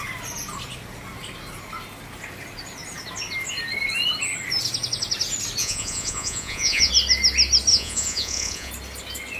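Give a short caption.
Songbirds chirping and calling.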